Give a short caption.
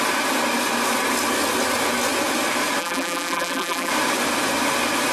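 Record Power DML305 variable-speed woodturning lathe running steadily at about 1200 RPM, a constant motor whirr, while a friction-polish cloth is held against the spinning bowl.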